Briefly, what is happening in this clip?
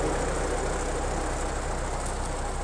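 Teagle Dyna Cut 400 flail hedge cutter spinning and shredding brambles, driven by a Zetor 5545 tractor, with the diesel engine running under load.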